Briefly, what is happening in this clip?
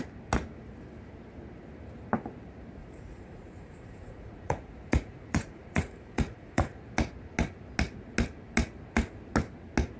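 Small hatchet chopping into a wooden spoon blank on a wooden chopping block.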